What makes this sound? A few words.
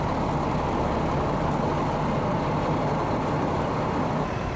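fire truck engine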